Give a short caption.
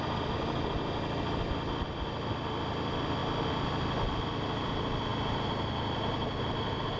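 Motorcycle engine running at a steady pace, heard from a camera mounted on the bike behind its windscreen, with a steady whine over a rough wind rumble on the microphone.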